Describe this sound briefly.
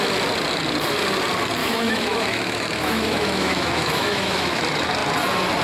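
Racing kart engines at full race pace, several overlapping, their pitch rising and falling as the karts accelerate out of corners and lift off into them.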